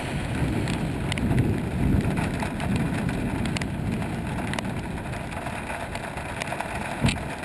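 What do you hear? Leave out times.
Rain and wind rushing over a GoPro in its waterproof housing on a moving vehicle, a dense steady noise with road noise underneath.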